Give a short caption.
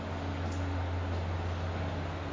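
Diesel railcar engine idling.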